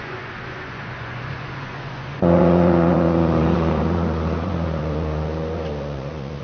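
A vehicle engine running steadily. About two seconds in, a louder engine sound begins abruptly and slowly fades away over the next few seconds.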